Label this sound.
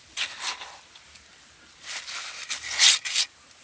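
metal tapping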